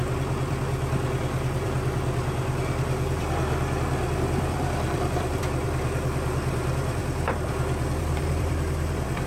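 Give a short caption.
Diesel engine of a tractor-based backhoe loader running steadily while the bucket digs a trench.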